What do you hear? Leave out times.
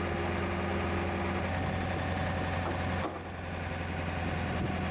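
A 1992 Ford F450's 7.3-litre V8 diesel engine idling steadily.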